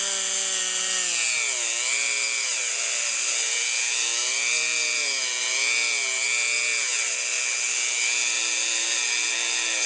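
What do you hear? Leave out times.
Handheld rotary tool spinning a brass wire brush wheel against a rusty steel brake-rotor bolt head, scrubbing the rust off. Its motor whine keeps dipping and rising in pitch as the brush is pressed on and eased off.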